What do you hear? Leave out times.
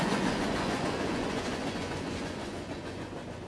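Freight cars of a Norfolk Southern train rolling past, steel wheels clattering on the rails.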